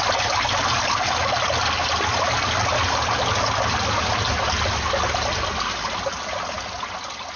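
Stormwater trickling and dripping down into a street storm drain under a cast-iron grate, a dense patter of small drops on the water in the well. It fades away over the last few seconds.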